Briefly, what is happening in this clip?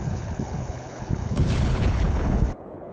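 Film soundtrack of explosion-like blasts.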